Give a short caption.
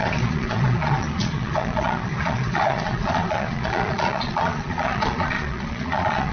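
Crochet hook working stitches in yarn: faint, irregular runs of small clicks and ticks.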